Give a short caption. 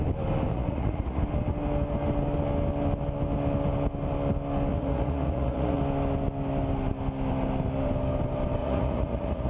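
Small sport motorcycle engine running steadily at highway cruising speed, with wind and road noise.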